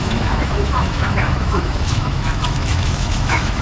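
Busy street-market background: a steady low rumble with faint, scattered voices of people nearby. A woman's voice starts speaking just before the end.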